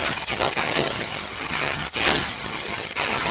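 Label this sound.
wind noise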